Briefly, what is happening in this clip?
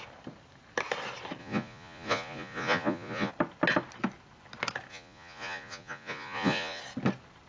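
A spatula stirring and scraping crumbled salt-bar soap into hot-process soap in a crock pot: gritty crunching and scraping with irregular sharp knocks of the spatula against the pot.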